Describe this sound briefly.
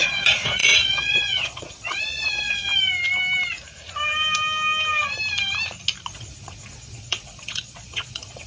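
Metal spoon and fork clicking and scraping on a stainless steel plate.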